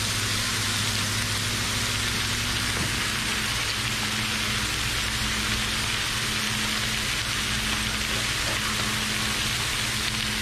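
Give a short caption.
Chunks of beef sizzling steadily as they sear on a hot flat-top griddle, over a steady low hum, with a few light knocks along the way.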